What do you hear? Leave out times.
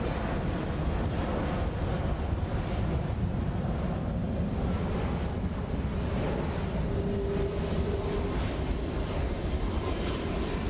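Boeing 767-300 airliner on landing approach, its twin jet engines making a loud, steady noise with a faint high whine.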